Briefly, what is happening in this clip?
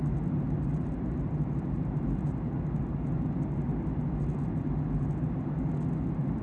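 Steady cabin noise inside a Boeing 737-800 in the climb: its engines and the airflow past the fuselage make an even drone with a constant low hum.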